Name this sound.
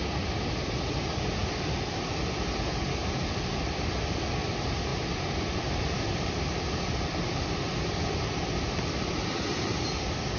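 gas torch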